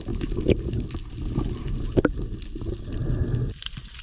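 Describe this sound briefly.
Underwater sound of a reef dive: swirling water noise and gurgling.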